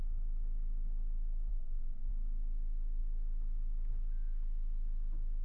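Car engine idling, a steady deep hum with no change in pace.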